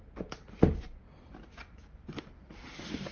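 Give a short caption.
Cardboard box being handled and turned over on a table: a few light knocks and taps.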